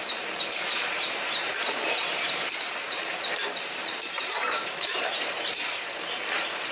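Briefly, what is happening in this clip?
Flat metal spatula stirring and scraping simmering potato and bean curry in an aluminium kadhai, with a steady sizzle and repeated sharp clinks of metal on the pan.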